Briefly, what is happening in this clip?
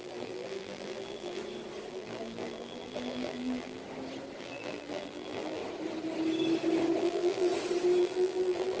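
JR Central 211 series and 313 series electric multiple unit pulling out of the station. It stands with a steady hum.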